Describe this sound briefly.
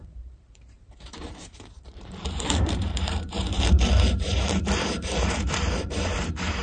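Abrasive paper rubbed back and forth over a bare duralumin pencil-sharpener housing clamped in a vise, in quick continuous strokes, levelling the metal after the old paint has been stripped.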